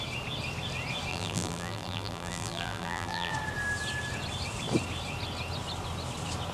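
A rooster crowing once, a long level call starting about two and a half seconds in, over small birds chirping and calling. A single sharp knock about four and a half seconds in.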